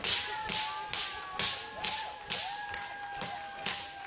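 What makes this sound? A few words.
whip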